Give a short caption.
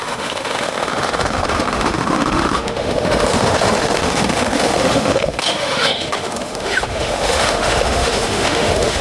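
Skateboard wheels rolling over concrete and paving, with sharp clacks scattered through as the board pops and lands on tricks.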